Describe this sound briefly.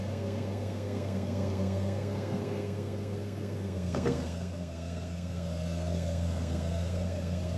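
Bulldozer's diesel engine running steadily under load as the blade pushes a pile of earth.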